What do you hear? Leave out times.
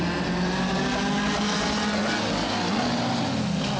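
Air-cooled VW Beetle flat-four racing engines revving.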